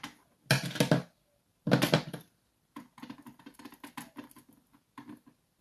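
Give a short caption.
Small metal lock-cylinder parts being handled with tweezers over a plastic parts tray.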